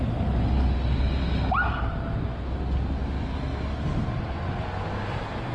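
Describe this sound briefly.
Road traffic: a motor vehicle passing close by.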